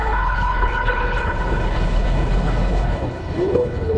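Two-tone emergency vehicle siren sounding over street traffic: a lower note, then a higher note held for about two seconds before it fades. The traffic rumble drops away about three seconds in.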